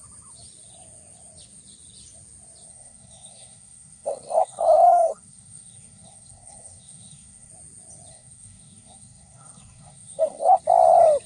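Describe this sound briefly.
Spotted dove cooing.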